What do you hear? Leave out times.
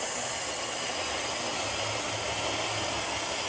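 Steam locomotive hissing steadily as it vents steam.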